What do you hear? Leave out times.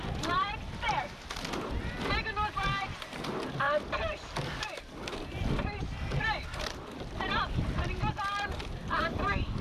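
Repeated shouting voices urging the crew on, over wind buffeting the microphone.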